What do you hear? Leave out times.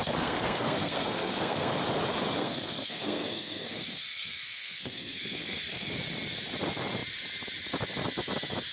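Zip-line trolley pulleys running along a steel cable: a steady high-pitched whine.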